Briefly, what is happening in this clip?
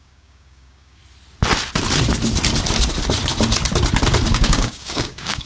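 Handling noise on a phone's microphone: loud rubbing and crackling with many clicks and knocks.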